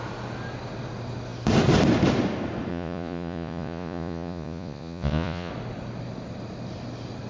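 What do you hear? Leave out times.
1.3G consumer aerial fireworks going off in a series of bangs.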